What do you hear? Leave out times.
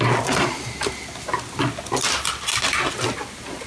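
Loose wires being pulled out of a Subaru engine wiring harness by hand: plastic-insulated wires rustling, scraping and ticking against each other and the bench in irregular bursts with short pauses.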